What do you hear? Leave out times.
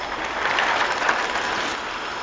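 Steady rain falling, with a few sharp taps of drops.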